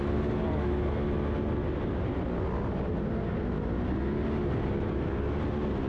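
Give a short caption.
Off-road race car's engine heard on board while racing across sand dunes, its pitch rising and falling as the throttle opens and closes.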